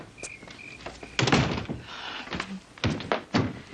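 A series of dull thunks and knocks indoors, the loudest about one and a half seconds in, with several more in the last second.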